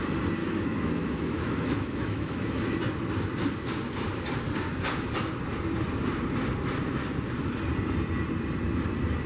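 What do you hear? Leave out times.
Double-stack intermodal container train rolling past close by: a steady rumble of the well cars' steel wheels on the rails, with runs of clickety-clack as the wheels cross rail joints.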